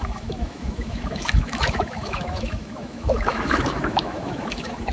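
Kayak paddle strokes dipping and splashing in lake water, in uneven bursts, loudest about one and a half seconds in and again between three and four seconds in, over a low rumble.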